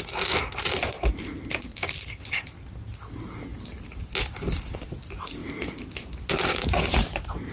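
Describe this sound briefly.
Maine Coon cat eating a piece of fried chicken: a few bursts of crunching and chewing at the breading, with its metal collar tag jingling as it moves its head.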